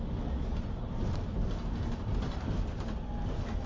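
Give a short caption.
Volvo B7TL bus engine running hard as the bus travels, heard from inside the passenger saloon as a steady heavy low drone with road rumble.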